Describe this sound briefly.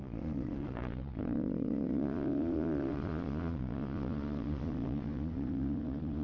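Yamaha YZ250F four-stroke single-cylinder dirt bike engine under hard riding.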